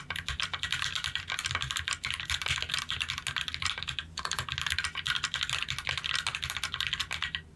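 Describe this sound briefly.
Steady typing on a 60% mechanical keyboard with Gateron Black Ink linear switches fitted with stock UHMWPE stems, in an aluminium case with a brass plate and GMK Delta keycaps. It is a dense run of keystroke clacks with a few short pauses.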